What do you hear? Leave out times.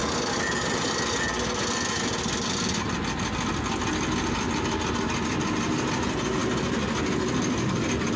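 Woodland Mills HM122 portable bandsaw mill running, its gas engine under load as the band blade cuts along an ash log.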